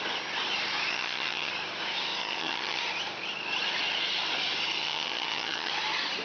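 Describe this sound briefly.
Radio-controlled short-course trucks running laps on a dirt track, their motors giving a high whine that rises and falls with the throttle.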